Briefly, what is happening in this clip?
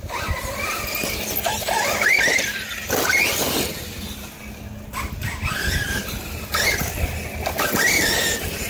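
Redcat Landslide XTE RC truck's electric motor and drivetrain whining in short throttle bursts, the pitch rising and falling several times, with a few louder surges.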